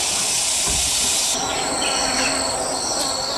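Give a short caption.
Insects chirring steadily and high-pitched.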